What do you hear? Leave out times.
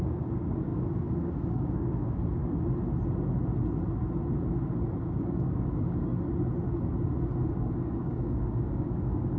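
Steady cabin drone of a Boeing 737-800 in flight, with its CFM56 engines and the airflow over the fuselage: a deep, even rumble with no changes, heard during the descent.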